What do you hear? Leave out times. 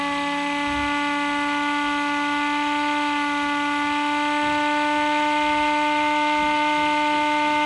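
Small 12-volt electric motor siren sounding a steady full-alert tone.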